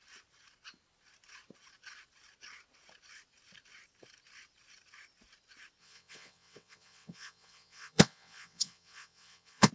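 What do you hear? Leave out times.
Hand saw cutting wood in quick, even rasping strokes, in two spells. Between and after the spells come several sharp knocks of wood on wood, the loudest sounds.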